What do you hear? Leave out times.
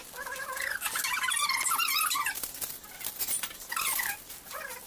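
Small plastic-foil noodle seasoning sachets being torn open and crinkled by hand, with many sharp crackles.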